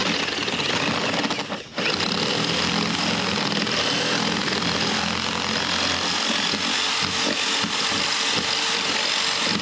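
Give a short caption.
Cordless drill spinning a bent Allen key inside a drilled hole in a fiberglass hardtop, the key scraping out the honeycomb core to make room for a nut.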